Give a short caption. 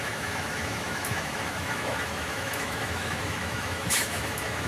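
Steady workshop machinery noise with a few sharp metallic clinks as small brake cylinder pistons and parts are handled on the bench.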